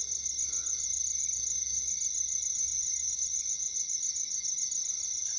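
Chorus of night crickets: several steady, high-pitched trills at different pitches, each pulsing rapidly without a break.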